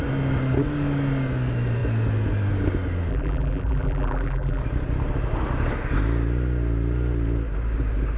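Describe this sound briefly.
Motorcycle engine running under way, with steady wind and road rush.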